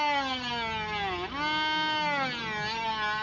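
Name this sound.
mini grinder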